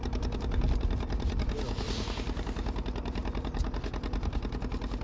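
Boat engine running steadily with a rapid, even pulse.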